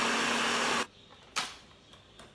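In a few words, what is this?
food processor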